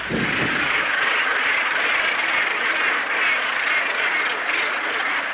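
Large northern gannet colony calling: thousands of harsh calls blended into one steady din.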